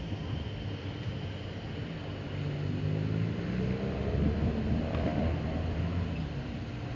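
Steady low outdoor rumble, with wind on the microphone, and faint distant voices rising and falling through the middle.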